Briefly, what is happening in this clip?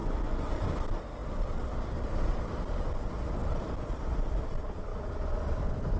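Hero Xpulse 200 4V motorcycle running at riding speed, its single-cylinder engine under a steady rush of wind and road noise.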